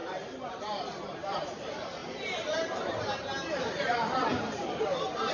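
Several people talking at once: overlapping chatter with no clear words, getting somewhat louder in the second half.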